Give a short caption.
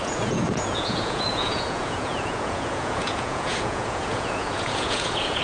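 Outdoor ambience: a steady rushing background noise with a few short, high bird chirps and an occasional light knock or footstep.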